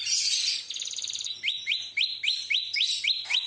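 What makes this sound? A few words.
songbird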